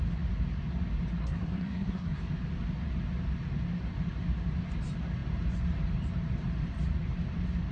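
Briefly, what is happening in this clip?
Steady low rumble of a Caltrain commuter train heard from inside a passenger car as it rolls out of the station, with scattered faint clicks.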